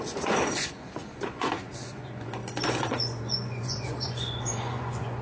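A few sharp knocks and clatters from a plastic toy truck being handled and pushed on concrete, over a steady low hum, with a few faint high chirps near the end.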